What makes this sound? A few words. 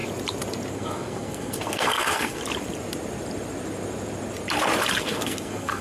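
wading water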